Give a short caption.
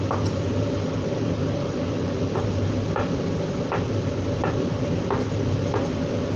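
Santoku knife slicing a vegetarian mock-chicken roll on a cutting board.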